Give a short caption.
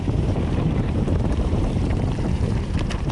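Wind rushing over the microphone during a mountain-bike ride at speed, with scattered clicks and rattles from the bike on the trail.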